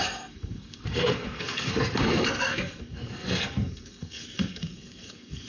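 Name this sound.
cast iron skillet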